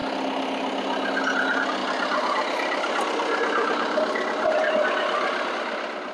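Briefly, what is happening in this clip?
Mahindra 2638 compact tractor's diesel engine idling steadily.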